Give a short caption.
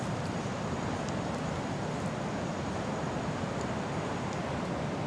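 Steady, even rushing noise throughout.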